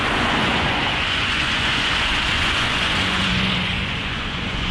Sound effects > Vehicles
Car00062552CarMultiplePassing
automobile, car, drive, field-recording, rainy, vehicle